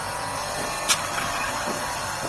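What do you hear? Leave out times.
Steady hum and hiss of a hydrafacial machine's pump running while its hose-fed handpiece works over the skin, with four short sharp clicks spread through.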